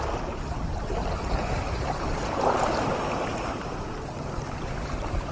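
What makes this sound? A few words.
lake water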